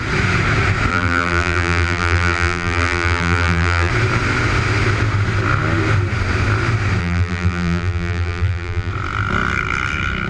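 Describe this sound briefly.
2008 Yamaha YZ450F's four-stroke single-cylinder engine, heard from the rider's helmet camera, revving up and down again and again as the bike accelerates, shifts and backs off around the track, with wind noise over the microphone.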